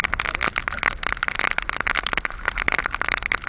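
Heavy storm rain falling on the sea: a dense, irregular crackle of drop taps.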